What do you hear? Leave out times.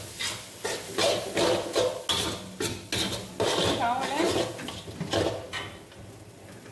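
Metal spatula scraping and clanking against a wok as mee goreng noodles are stir-fried and tossed, in quick irregular strokes.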